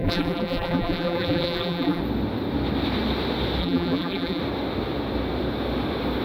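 Berlin U-Bahn small-profile train running along the platform through the underground station: a loud, steady rumble and rush of wheels on rails that swells suddenly about a third of a second in.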